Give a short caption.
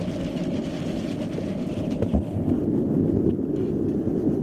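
Skateboard wheels rolling at speed over asphalt, ridden sitting down, street-luge style: a steady rumble with a hum, and a few sharp clicks and knocks from cracks and bumps in the path.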